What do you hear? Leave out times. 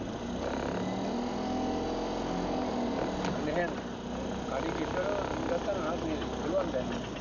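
Steady engine and road noise inside a moving vehicle in town traffic.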